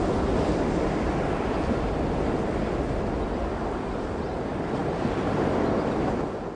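Steady wash of sea and wind, fading out in the last half second.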